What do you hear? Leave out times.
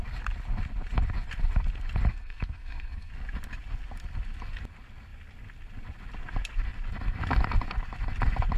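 Mountain bike running down a rough dirt trail, picked up by a body-mounted action camera.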